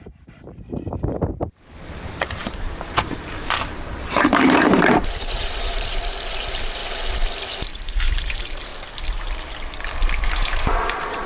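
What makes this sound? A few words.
garden hose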